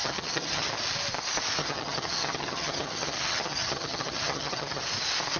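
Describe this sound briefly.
A fireworks finale barrage: rapid, overlapping bangs and crackling from many aerial bursts at once, with no let-up.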